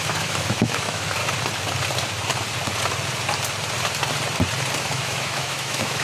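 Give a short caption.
Steady rain falling on dense foliage.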